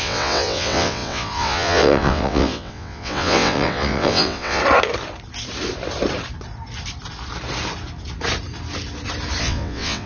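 Empty punching bag cover being handled and shifted on concrete, its material rubbing and scraping, loudest in the first half with a few brief squeaks. Quieter scattered clicks and rustles follow.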